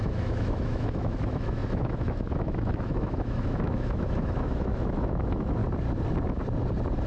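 Snowmobile engine running steadily as the machine travels along a snowy road, with wind buffeting the microphone.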